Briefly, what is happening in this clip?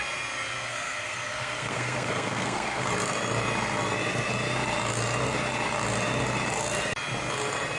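Electric hand mixer running, its twin beaters churning thick batter in a glass bowl.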